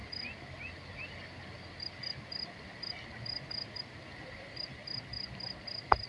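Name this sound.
insect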